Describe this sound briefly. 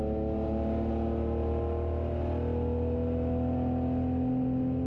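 Holden HQ race car's straight-six engine at full throttle, heard from inside the cabin.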